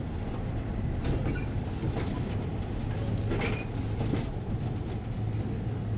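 Passenger train carriages rolling slowly past close by on a wooden railway trestle: a steady rumble and low hum, with a few sharp, irregular clacks and faint brief squeaks from the wheels on the rails.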